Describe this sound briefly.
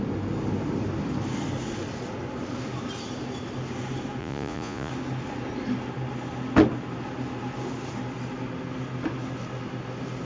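Steady mechanical hum with several steady tones.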